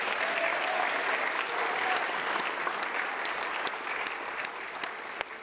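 Audience applauding, a dense patter of many hands clapping that is loudest in the first two seconds and slowly tapers off toward the end.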